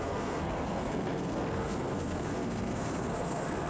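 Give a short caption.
Wind rushing over the microphone of a moving e-bike, a loud, steady noise mixed with passing road traffic.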